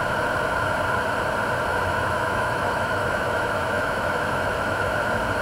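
Steady, faint, even hiss with no distinct events.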